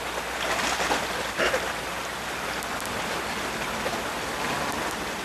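Shallow creek water running steadily over rocks, with one brief splash a little under one and a half seconds in as hands grab into the water.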